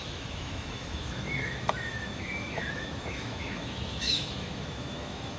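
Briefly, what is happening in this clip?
Outdoor ambience of small birds chirping in short, repeated notes over a steady background hiss.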